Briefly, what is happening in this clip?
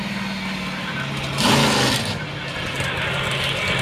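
Lucas Oil Bigfoot monster truck's engine revving hard and easing off over and over as it drives its freestyle run, with repeated sudden loud knocks and bangs through it.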